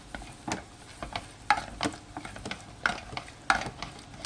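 Plastic spoon stirring instant mashed potato flakes and water in a pressure cooker's metal inner pot, with irregular wet scrapes and knocks of the spoon against the pot, mixing out lumps.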